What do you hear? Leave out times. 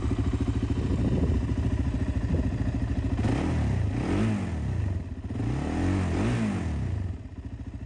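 A 2014 Suzuki LT-Z400 Quadsport ATV's 398 cc single-cylinder four-stroke engine idling steadily.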